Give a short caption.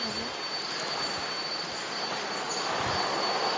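Insects trilling steadily in the trees: one thin, high-pitched, unbroken note over a soft, even background hiss.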